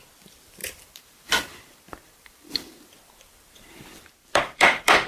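Wood chisel being driven into wood by a quick run of mallet blows, about eight strikes at about four a second, starting near the end, chopping waste out of a joint. Before that there are only a few faint knocks and taps.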